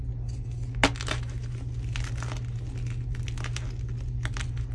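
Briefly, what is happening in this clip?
Dyed gym chalk crushed by hand. Chunks crunch and crackle.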